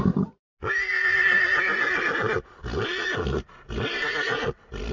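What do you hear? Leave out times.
Horses whinnying.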